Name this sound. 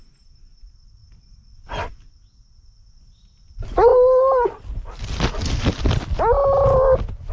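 dog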